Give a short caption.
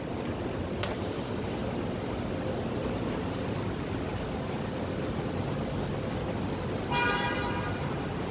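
Steady industrial background noise inside a large factory warehouse, with a faint steady tone and a few sharp clicks.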